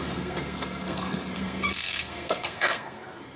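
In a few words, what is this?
box cutter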